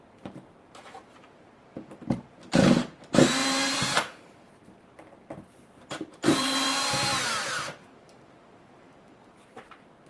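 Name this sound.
electric screwdriver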